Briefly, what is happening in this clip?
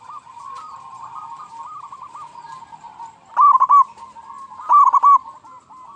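Zebra dove (perkutut) cooing.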